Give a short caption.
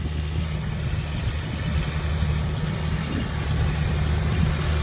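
Diesel engine of a Caterpillar Challenger 765C rubber-tracked tractor running steadily under load as it pulls an eight-furrow plough.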